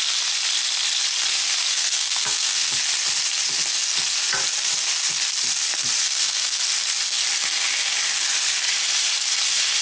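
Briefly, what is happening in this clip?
Kangaroo loin searing in hot ghee in a frying pan: a steady sizzle, with a few faint clicks.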